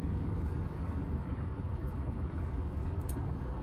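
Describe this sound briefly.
Steady low rumble of road and engine noise inside a moving car's cabin.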